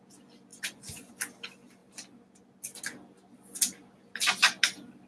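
Glossy football trading cards being flipped through and set down on stacks on a table: a string of short light clicks and shuffles, with several close together about four seconds in.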